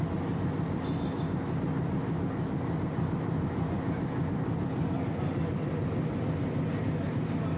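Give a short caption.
Class M4 diesel-electric locomotive's engine running steadily while the locomotive stands coupled to a wagon, a loud, even hum that does not rise or fall.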